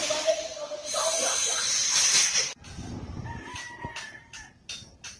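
Angle grinder working a stainless steel railing, a loud steady hiss with a faint tone under it, that cuts off abruptly under three seconds in. After it come faint, sharp clicks, about two or three a second.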